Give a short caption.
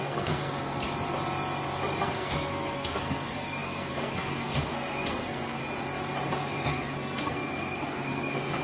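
Pneumatic conveyor machine for cardboard blanks running steadily.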